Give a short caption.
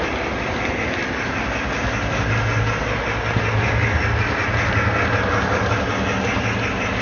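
Model freight train running on its layout track: a steady rolling rumble with the clacking of wheels over the rail joints.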